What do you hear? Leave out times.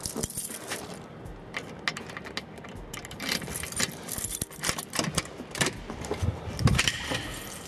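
A bunch of keys jangling and clinking, with small knocks and clicks from a door being handled and opened.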